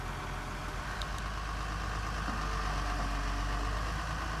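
Komatsu PC300 excavator's diesel engine running steadily, a little louder from about two seconds in.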